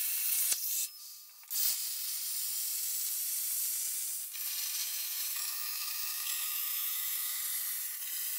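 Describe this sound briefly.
Plasma cutter arc hissing steadily as the CNC torch cuts through 1/4-inch steel plate.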